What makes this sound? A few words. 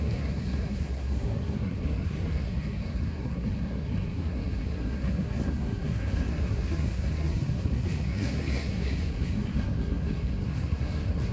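train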